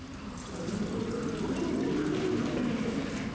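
Liquid being poured into a glass funnel and trickling down through a glass spiral tube into a flask, a steady pouring sound that starts about half a second in and lasts until just before the end.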